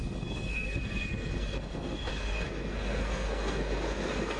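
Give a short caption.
Two Class 90 electric locomotives, DB Schenker 90036 hauling 90024, rolling slowly through pointwork with their wheels squealing against the rails on the curves.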